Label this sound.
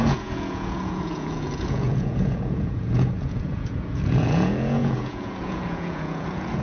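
car exhaust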